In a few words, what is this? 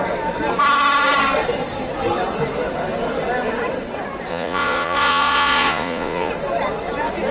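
sheep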